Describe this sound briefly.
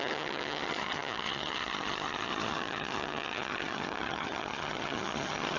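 US Coast Guard MH-60 Jayhawk helicopter hovering low overhead, its rotor and turbine engines making a loud, steady noise.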